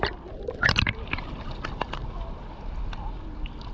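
Shallow rock-pool water sloshing and splashing as a gloved hand and the camera come up out of the water, with a louder splash about a second in and lighter splashing and ticks after.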